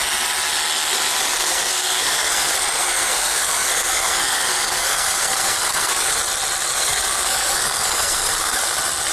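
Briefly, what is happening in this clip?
Electric drill boring into the rendered masonry wall to widen the hole where the cable comes through.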